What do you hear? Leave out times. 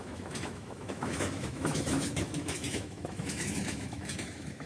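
A 2004 Suzuki Forenza towing an empty steel utility trailer over rough ground, the trailer rattling with many short clatters over the car's running.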